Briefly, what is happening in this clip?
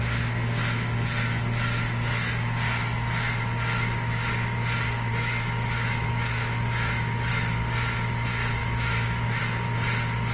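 Handheld power scrubber running against ceramic wall tiles: a steady motor hum with a fast, even scrubbing rhythm over it.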